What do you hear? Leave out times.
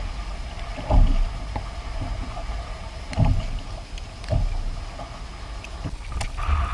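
A fishing kayak on open, choppy water: water slapping the hull, a low steady rumble of wind on the microphone, and several sharp knocks on the plastic hull.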